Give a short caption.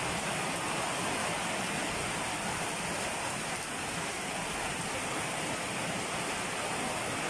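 Heavy rain falling steadily on a wet paved yard and garden foliage, an even continuous wash of drops splashing.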